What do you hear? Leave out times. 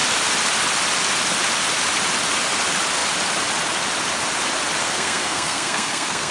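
Steady rushing of a rocky mountain creek cascading over stones, an even wash of water noise with no breaks.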